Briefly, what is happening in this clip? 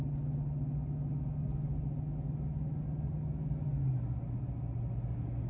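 A car's engine and road noise heard from inside the cabin while driving.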